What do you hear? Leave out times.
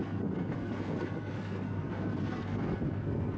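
Boat engine running with a steady low hum, under wind gusting on the microphone.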